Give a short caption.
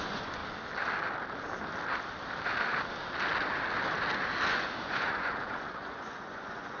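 Electric motor and propeller of a radio-controlled model plane, heard on board, whining up to power for the launch and climb, shifting pitch with the throttle.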